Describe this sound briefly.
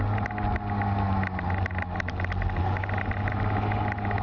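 Onboard sound of a racing kart's engine running hard, its pitch shifting as it speeds up and slows around the course, with wind buffeting the camera microphone.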